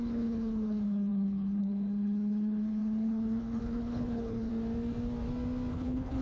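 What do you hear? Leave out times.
Kawasaki Ninja ZX-6R 600 cc inline-four revving hard on track.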